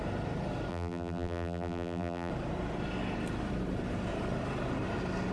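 Helicopter coming in to land: a steady rumble of rotor and engine.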